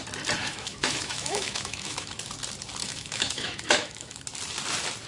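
Thin plastic wrapper crinkling and crackling as it is pulled and worked off a clear plastic toy tube by hand, with a few sharper crackles along the way.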